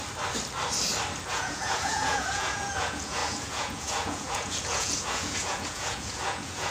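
Close-up eating sounds of instant noodle soup: wet slurping and chewing smacks in quick, irregular clicks. A faint, drawn-out pitched call sounds in the background about two seconds in.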